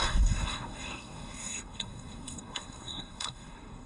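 A small largemouth bass dropped back into the lake with a brief splash, followed by light handling of fishing gear on the boat deck with two sharp clicks near the end.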